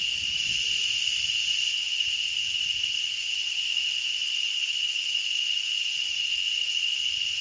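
Steady chorus of tropical forest insects: an unbroken high-pitched drone with a thinner, higher hiss above it.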